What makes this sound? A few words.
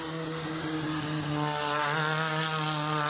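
race car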